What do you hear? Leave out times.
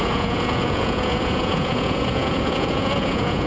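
Onboard sound of a Kreidler Van Veen 50 cc two-stroke racing motorcycle at speed: heavy wind rush over the microphone.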